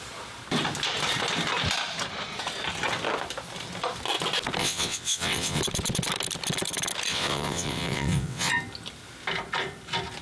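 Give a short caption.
A socket ratchet working the rusty rear brake caliper bracket bolts loose on a 2002 Chevy Silverado.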